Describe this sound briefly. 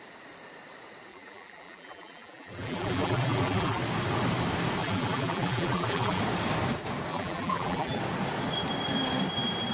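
Diesel train running on rails.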